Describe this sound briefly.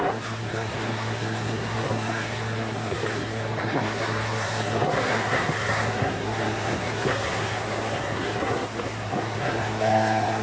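Motorboat engine running steadily at speed, with water rushing in the churning wake and wind buffeting the microphone.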